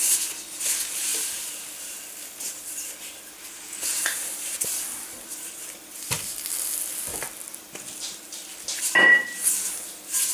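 Wooden rolling pin working soft brioche dough on a countertop: a soft rustling friction with a few light knocks. About nine seconds in comes one sharp knock with a short ring, something hard set down on the counter.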